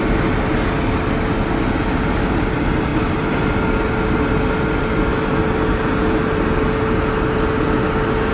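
Indian Railways WAP-7 electric locomotive running with a loud, steady hum and a constant mid-pitched tone.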